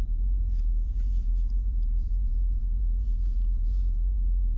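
Dodge Durango's engine idling steadily, a low rumble heard from inside the cabin, with a few faint light taps over it.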